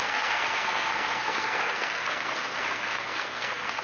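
Audience in a school auditorium applauding: many people clapping steadily at the end of a speech.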